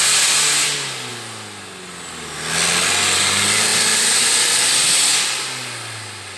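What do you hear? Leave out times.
Off-road buggy's engine revved hard again and again as it claws through a deep mud hole with its wheels spinning. The revs rise and fall in about four long surges.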